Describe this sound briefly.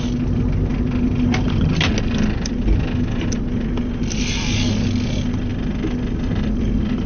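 A boat's motor runs steadily with a low hum.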